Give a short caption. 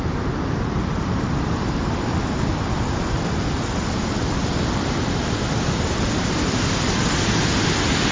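Water pouring over a concrete dam spillway and churning below it.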